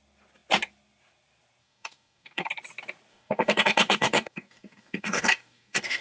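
Metal parts of a small cast-iron band saw being handled and fitted by hand: a sharp knock about half a second in, then a quick rattling run of clicks lasting about a second, followed by a few more knocks.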